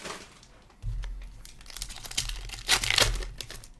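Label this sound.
card pack wrapper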